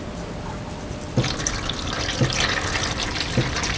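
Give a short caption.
Water poured from a plastic measuring jug into a baking pan of cabbage rolls, splashing steadily.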